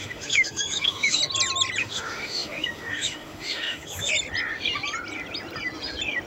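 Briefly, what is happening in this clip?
A faint chorus of many small birds chirping and twittering together, short high calls overlapping without a break.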